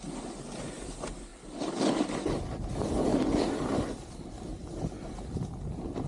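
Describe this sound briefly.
Snowboard edge scraping and sliding on packed snow, swelling and fading with each turn, mixed with wind rush on the microphone.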